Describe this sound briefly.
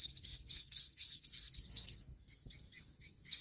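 Munia nestlings begging.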